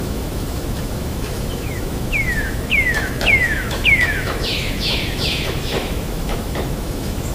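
A bird calling: a quick run of about five whistled notes, each sliding downward, then three harsher downward notes. A few faint clicks sit in the background.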